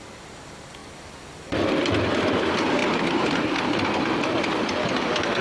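Ride-on miniature railway train rolling along its track: a steady rumble with many irregular clicks and rattles. It starts abruptly about two seconds in, after a faint steady hum.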